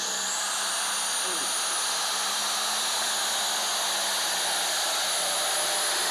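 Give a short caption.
Turbocharged diesel engine of a pulling tractor running at full throttle as it launches and drags a weight-transfer sled.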